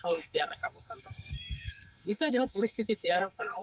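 Men talking in conversation, with a brief high call that rises and falls in pitch from a bit over a second in to about two seconds in, between stretches of speech.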